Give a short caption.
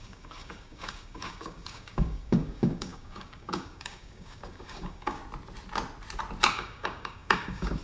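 Hard plastic housing of a pet dryer being screwed back together and handled: a screwdriver turning a screw, with scattered irregular clicks, taps and light knocks of plastic parts.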